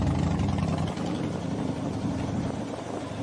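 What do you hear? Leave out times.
V-twin motorcycle engine running under way.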